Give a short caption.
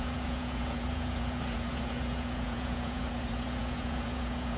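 Steady low hum with one constant tone from fish-room equipment running.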